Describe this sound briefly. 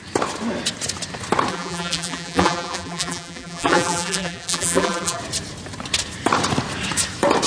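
Tennis rally on a hard court.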